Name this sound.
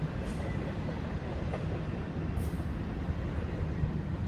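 freight train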